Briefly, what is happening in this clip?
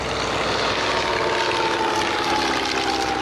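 Several Fokker Dr.1 triplanes flying low passes, their piston engines and propellers running together, with the pitch sliding down as each aircraft goes by.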